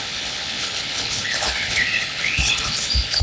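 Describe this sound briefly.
Small birds chirping and twittering throughout.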